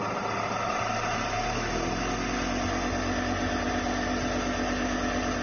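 Electric lawn mower running steadily as it cuts grass, a constant motor hum that settles into a lower steady tone about a second in.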